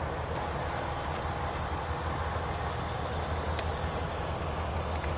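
Manual wheelchair rolling forward over station-yard pavement: a steady low rumble with a few light, sharp clicks from the chair.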